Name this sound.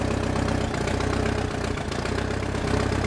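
tractor engine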